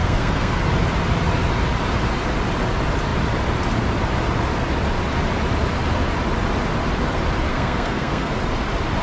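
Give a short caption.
Light rain dripping on concrete close by, over a steady hiss of busy traffic on wet roads far below, heard from a tower block rooftop, with a low rumble underneath.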